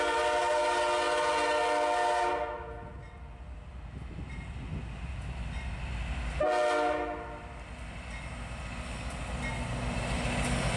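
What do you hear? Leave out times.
Air horn of a CSX GE C40-8W diesel locomotive sounding for a grade crossing.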